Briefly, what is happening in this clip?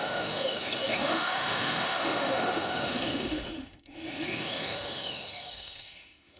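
Electric drill boring into the steel end of a UAZ Patriot wiper pivot shaft. It runs in several spells with short pauses and its pitch rising and falling, deepening a pilot hole that will be tapped for a 6 mm thread after the original threaded end rotted off.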